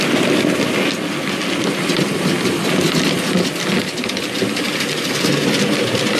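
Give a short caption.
Model railway train running along the track, heard close up as a steady rolling noise of wheels and motor with small irregular clicks.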